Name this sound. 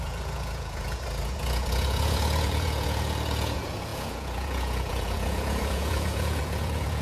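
tractor engine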